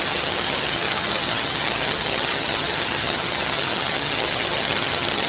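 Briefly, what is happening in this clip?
Steady, loud hiss that stays unchanged throughout.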